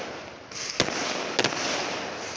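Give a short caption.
Fireworks going off.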